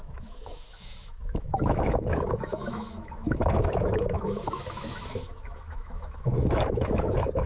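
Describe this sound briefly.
Scuba diver breathing through a regulator underwater: a hissing inhale.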